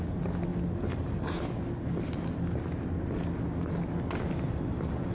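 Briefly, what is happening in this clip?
Footsteps on pavement as someone walks.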